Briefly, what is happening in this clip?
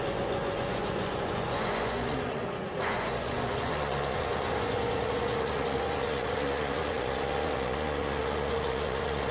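Heavy truck engine running steadily, with a low rumble and faint wavering tones above it.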